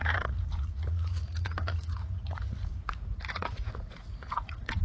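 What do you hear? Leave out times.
Hungry pet animals chewing and crunching food in irregular bites, over a low steady rumble.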